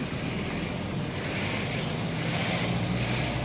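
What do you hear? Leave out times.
Car driving along a road, heard from inside.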